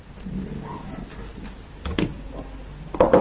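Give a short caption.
Rapid, irregular plastic clicking of a 3x3 speedcube being turned through a solve.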